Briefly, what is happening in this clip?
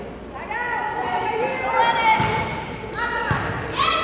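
Volleyball rally on a hardwood gym court: sharp thuds of hands hitting the volleyball and repeated sneaker squeaks on the floor, with voices in the gym.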